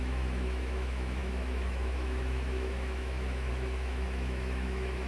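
Steady hum of a running motor: a deep drone with a few steady tones above it and a light even hiss, unchanging throughout.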